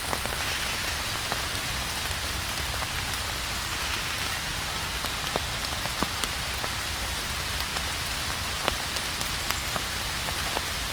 Howwell wood, Hemsworth, UK - Rain in forest
Recorded with ZOOM H1 under an umbrella and a yew tree in the rain.